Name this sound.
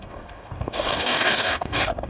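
knocks and hiss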